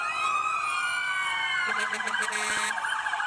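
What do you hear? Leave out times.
Several fire truck sirens sounding at once, overlapping slow rising-and-falling wails and faster yelps, with one long tone slowly falling in pitch underneath.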